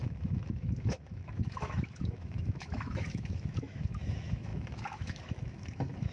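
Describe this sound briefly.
Water sloshing and lapping against the hull of a small boat, a continuous low rumble with scattered short knocks and taps over it.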